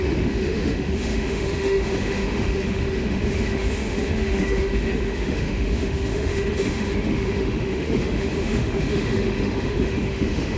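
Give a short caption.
CSX open-top coal hopper cars rolling past close by at a steady speed: a continuous rumble of steel wheels on the rails, with a steady whine running under it.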